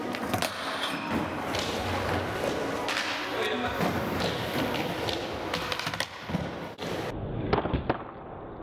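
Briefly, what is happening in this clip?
Skateboard wheels rolling on wooden ramps, with knocks and clacks of the board hitting the ramp, under background voices.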